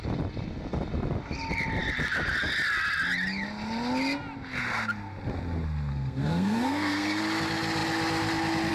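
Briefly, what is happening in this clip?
BMW E36 320i's inline-six engine revving hard while its rear tyres squeal in a drift.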